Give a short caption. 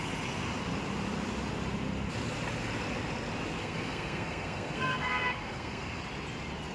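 JCB 3DX backhoe loader's diesel engine running steadily.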